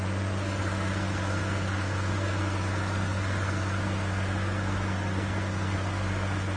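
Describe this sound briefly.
Tractor engine running steadily under way, heard from inside the cab as a low, even hum.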